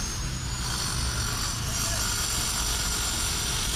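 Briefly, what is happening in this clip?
Steady construction-site background noise: a low rumble under a hiss.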